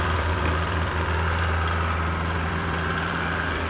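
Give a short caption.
Caterpillar 304C CR mini excavator's diesel engine running steadily as the machine crawls over a dirt mound.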